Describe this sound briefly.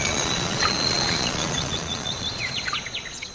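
Water pouring from above into a glass aquarium, splashing steadily onto the tank's water surface.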